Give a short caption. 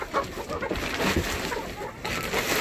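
Chickens clucking on and off, over rustling and knocking as bags of pine shavings are handled and the shavings spread on the coop floor.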